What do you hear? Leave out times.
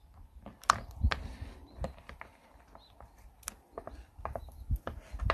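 Scissors cutting into a thick plastic bag, and the plastic crinkling and rustling as it is pulled and handled open.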